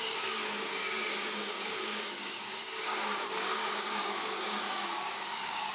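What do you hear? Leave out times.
Seibu 10000 series 'New Red Arrow' limited express electric train passing at speed.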